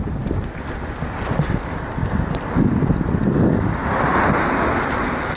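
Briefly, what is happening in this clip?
Road bicycle riding on asphalt heard from the rider's own camera: wind rushing over the microphone with tyre and road rumble. Scattered knocks and rattles.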